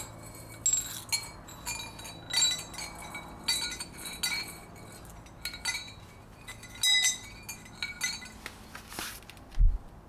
Soundscapes > Urban
Small metal tubes shuffled around on a concrete floor. Recorded with a Zoom h1n.